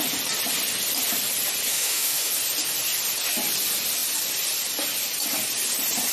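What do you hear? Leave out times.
Okra sizzling in hot oil and spices in a steel kadai, stirred with a metal slotted spoon that scrapes and clinks against the pan now and then.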